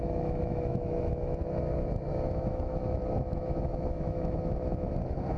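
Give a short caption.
Dirt bike engine running at a steady cruise while the bike is ridden, its pitch wandering gently up and down, over a constant low wind rumble on the bike-mounted camera.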